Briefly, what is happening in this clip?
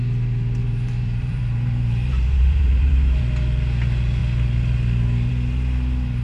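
Kubota mini excavator's diesel engine running steadily, swelling in load several times as the hydraulics work the boom and bucket through soil.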